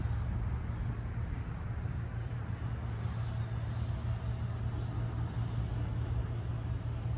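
Steady road-traffic noise: a constant low rumble under a broad hiss, with no single passing vehicle standing out.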